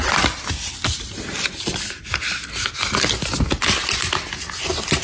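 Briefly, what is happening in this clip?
Packaging being handled: crinkling plastic wrap and rustling paper, with irregular sharp crackles and taps against the cardboard box.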